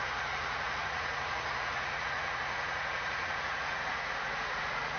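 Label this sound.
motorcycle engine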